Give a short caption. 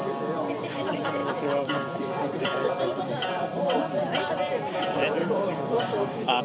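Steady high chirring of crickets, unbroken throughout, over the constant murmur of many people talking at once.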